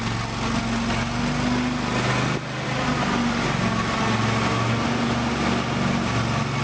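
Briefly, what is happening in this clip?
Kohler engine of a Bush Hog zero-turn commercial mower running steadily as the mower drives.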